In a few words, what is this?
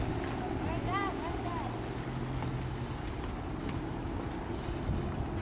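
engine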